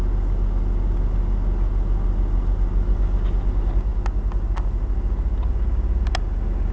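Heavy wide-load truck approaching, its diesel engine making a low, steady rumble, with a few sharp clicks about halfway through.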